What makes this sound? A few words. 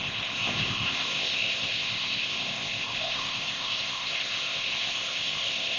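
frying food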